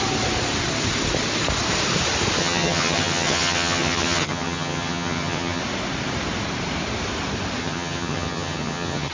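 Nevada Fall and the Merced River's white water rushing steadily, a dense hiss of churning water; the sound shifts abruptly about halfway through and drops in level just before the end.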